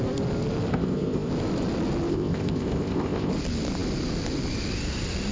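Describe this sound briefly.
Sport motorcycle engine pulling at speed, its pitch climbing slowly and steadily, over a constant rush of wind noise.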